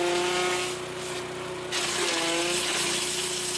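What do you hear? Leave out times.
A chaff cutter driven by a 7 hp petrol engine, running and chopping grass and corn leaves.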